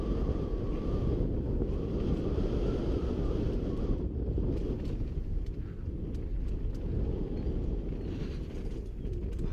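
Wind buffeting a bike-mounted action camera's microphone during a fast mountain-bike descent, a dense steady rumble, with the tyres running over dirt and loose gravel and scattered clicks and rattles from the bike. A faint wavering whine sounds through the first four seconds.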